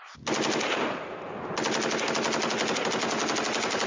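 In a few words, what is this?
rifle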